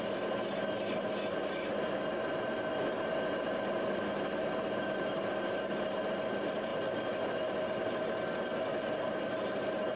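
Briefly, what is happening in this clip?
1942 metal lathe running steadily with a constant pitched hum while a radius cutting tool skims the face of an aluminium wheel rim. A rasping scrape of the cut comes and goes over the hum.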